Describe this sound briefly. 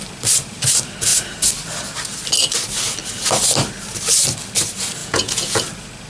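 Rubber eraser rubbing pencil marks off card stock in short bursts of scratchy strokes.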